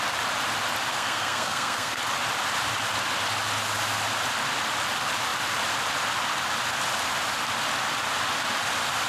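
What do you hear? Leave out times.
Fast-flowing river rushing steadily over a rocky bed.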